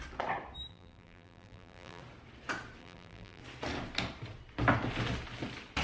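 Handling noises: a couple of sharp knocks as a cardboard cereal box is pulled off a store shelf, then a reusable shopping bag rustling and knocking as it is lifted and set down on a table, with one heavy thump near the end.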